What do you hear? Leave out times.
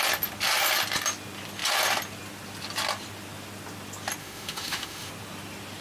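Steel bolts and nuts clinking and rattling in a metal biscuit tin as a hand rummages through them. There is a single click.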